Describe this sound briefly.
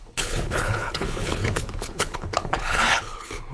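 A person drinking and breathing hard.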